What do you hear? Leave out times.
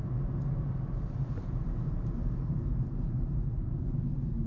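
Engine and road rumble inside the cabin of a 2022 Kia Cerato as it pulls away in traffic and drives on, the engine note rising faintly as it gathers speed.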